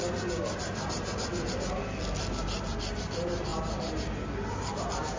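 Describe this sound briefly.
Fingernail being filed by a hand file: fast rasping strokes in bouts, with brief pauses between them.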